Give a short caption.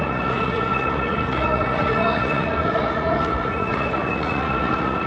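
Outdoor crowd background with indistinct voices, over a steady high-pitched tone that holds level throughout.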